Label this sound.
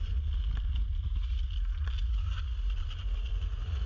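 wind and ice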